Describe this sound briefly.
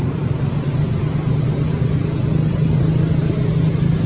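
A steady low motor hum with an even hiss over it, unchanging throughout, with a few faint short high chirps above it.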